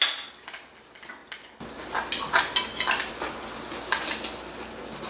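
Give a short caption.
Metal spoon and chopsticks clinking and scraping against a ceramic bowl and plates while a boy eats, in scattered sharp clicks.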